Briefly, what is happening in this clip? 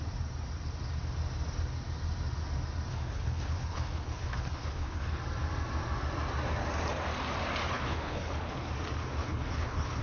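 Boeing 737-800 airliner on final approach, its jet engines heard as a steady low rumble.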